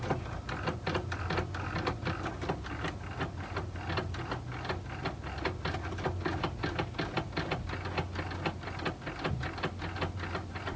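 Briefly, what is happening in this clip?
Sony three-head cassette deck's tape transport in play mode, ticking rapidly and evenly over a faint low hum. The deck is faulty: the tape counter scarcely moves.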